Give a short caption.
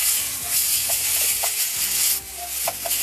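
Minced leek, onion, garlic and ginger sizzling in sesame oil in a stainless steel saucepan, stirred with a wooden spatula that scrapes and taps the pan in many short clicks.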